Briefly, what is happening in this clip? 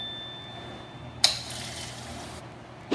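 A soda fountain dispensing briefly.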